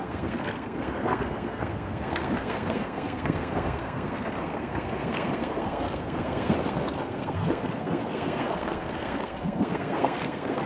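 Salton Sea mud pots bubbling and gurgling: a steady hiss of venting steam and gas, thick with small pops of bursting mud bubbles.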